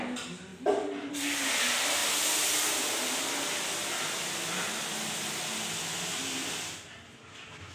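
Hand-held shower spraying water onto a wet German Shepherd's coat: a steady hiss that starts about a second in and stops about six and a half seconds in. Two short knocks come just before it.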